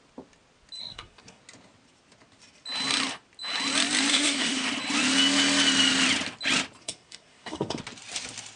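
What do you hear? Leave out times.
Black & Decker cordless drill driving a screw into the robot's metal frame. After a few light clicks.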